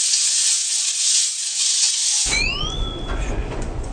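Fried rice sizzling and crackling in a hot pan, its bottom browning to a slightly scorched crust. The sizzle cuts off abruptly about two seconds in. It is followed by a couple of short rising chirps and a few light clicks near the end.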